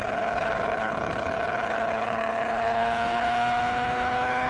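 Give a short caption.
88cc pit bike's single-cylinder four-stroke engine pulling up through the gears.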